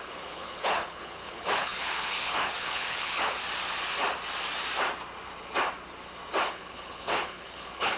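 Chesapeake & Ohio 4-8-4 steam locomotive No. 614 working, its exhaust chuffing a little over once a second and gradually quickening as it gathers speed. A strong hiss of steam swells over the beats for a few seconds mid-way.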